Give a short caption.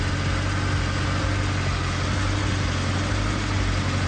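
Freshly rebuilt VMZ tractor engine idling steadily on a test stand after its overhaul.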